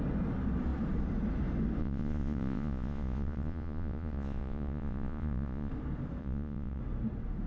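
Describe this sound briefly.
Steady low rumble of a truck running, even throughout with a few faint clicks.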